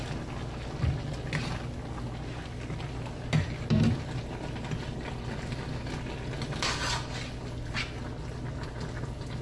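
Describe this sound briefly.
Metal spoon clinking and scraping against a stainless steel pot while stirring a curry stew, in scattered short strokes.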